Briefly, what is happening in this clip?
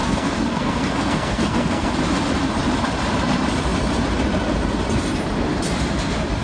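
Freight cars rolling past: tank cars and autorack cars running over the rails with a steady rumble and the clickety-clack of steel wheels over rail joints.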